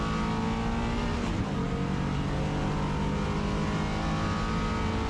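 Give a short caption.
Alfa Romeo 156 race car's 3.2-litre V6 engine heard from inside the cabin under racing load, its note rising and falling with throttle and gear changes.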